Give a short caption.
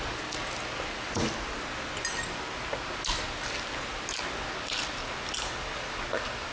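Close-miked chewing of a mouthful of rice.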